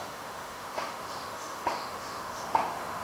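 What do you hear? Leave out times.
Small songbirds calling faintly.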